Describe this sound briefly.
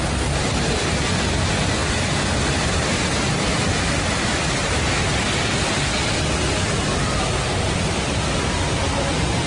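Steady rushing of the Rain Vortex, Jewel's indoor waterfall, pouring down through the dome.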